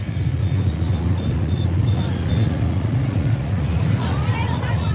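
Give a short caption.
Motor scooter engine running steadily at low speed.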